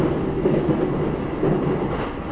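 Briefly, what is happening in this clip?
Steady running noise of a JR Chūō Line commuter train heard from inside the carriage: a dense rumble of wheels on rail, with a few faint rail-joint clicks.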